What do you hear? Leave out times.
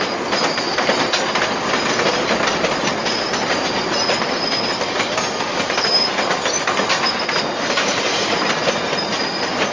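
GO Transit bilevel passenger coaches rolling past as the train enters the station, with a thin, wavering high-pitched wheel squeal coming and going over the steady clatter of wheels on rail joints and switches.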